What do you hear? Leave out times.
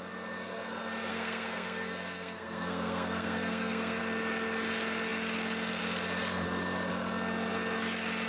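1980s Electrolux Z1030 Lite Special upright vacuum cleaner, with its 270-watt dirty-fan motor, running while pushed back and forth over carpet, rising and falling in loudness with each stroke. It runs a little squeaky and rough, which the owner thinks probably calls for oiling the motor bearings.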